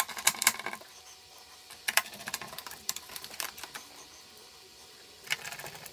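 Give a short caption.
Hand screwdriver driving small screws into the plastic underside of a DVR case.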